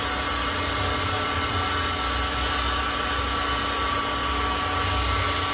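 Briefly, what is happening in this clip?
CNC wood lathe running while turning a wooden blank: a steady motor and spindle whine with a hiss of cutting.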